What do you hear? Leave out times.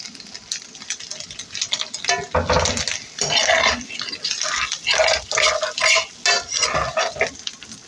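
A metal fork stirring and scraping scrambled eggs and onion around a frying pan, in irregular strokes and clicks over a light sizzle.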